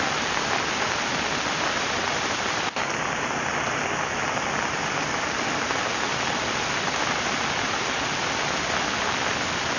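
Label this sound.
rain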